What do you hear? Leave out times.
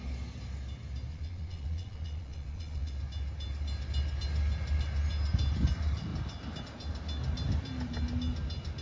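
Sprinter diesel multiple-unit train sounding its horn in several held blasts over a steady low rumble.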